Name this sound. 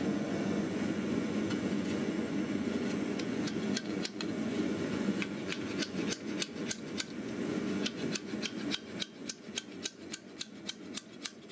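hammer on anvil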